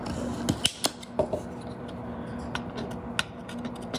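Light metallic clicks and scrapes of a soldering iron tip working against a solder joint on a circuit board, irregular and about a dozen in all, over a faint steady hum.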